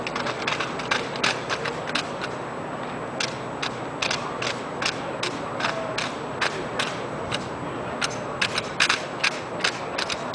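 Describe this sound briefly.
Armed drill team's rifles being slapped and handled in rippling sequence down the line.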